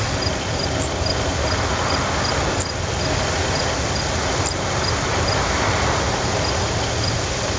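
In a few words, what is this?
songbird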